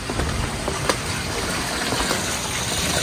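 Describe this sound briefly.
Water trickling steadily from a stone-column garden fountain, with a few soft low thumps.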